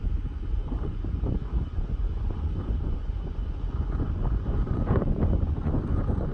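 Wind buffeting the microphone: a loud, steady low rumble with irregular gusts.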